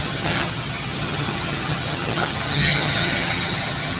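A person's faint breathing through the nose, slow inhales and exhales while moving through yoga hip circles on hands and knees, with one short soft low sound near three seconds in, against quiet room tone.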